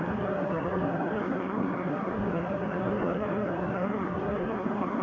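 Fresh Breeze Monster two-stroke paramotor engine and propeller running steadily at cruise power in flight, with wind rush, heard through a narrow-band helmet headset microphone.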